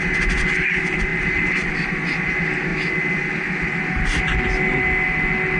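Steady machinery hum with a thin high whine, and a few light clicks and knocks, about a second in and again past four seconds.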